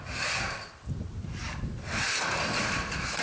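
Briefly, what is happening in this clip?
Trapezoidal metal roof sheet scraping as it is pushed and slid by hand into alignment, in two long scrapes.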